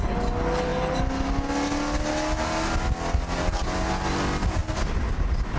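Straight-piped BMW E92 M3 V8 accelerating, heard from inside the cabin: the exhaust note climbs steadily in pitch for about three seconds as the revs rise, then eases off.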